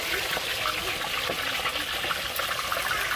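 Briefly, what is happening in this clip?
Hot oil sizzling as whole mojarras fry in a disco pan.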